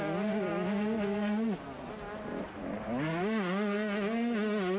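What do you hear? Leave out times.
Yamaha YZ125 two-stroke single-cylinder motocross engine racing hard, heard from on board.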